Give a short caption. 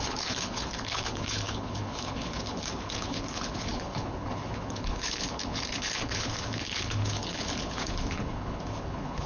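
Foil trading-card pack wrappers crinkling and tearing in faint, scattered bursts as packs are torn open by hand and the cards handled.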